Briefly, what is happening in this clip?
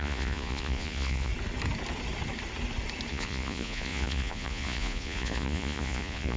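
Mountain bike riding down a rough dirt trail: steady wind rumble on the action camera's microphone, with tyre noise and a constant rattle and clicking from the bike.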